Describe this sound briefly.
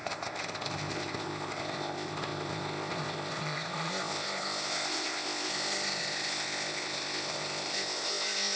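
Modified diesel farm tractor at full throttle pulling a weight-transfer sled, the engine note climbing, sagging and climbing again as it labours under the load.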